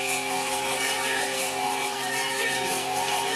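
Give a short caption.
Clog-copying lathe carving a wooden clog from a template. A steady machine whine with several held tones runs over the crackling hiss of the cutter working through the wood.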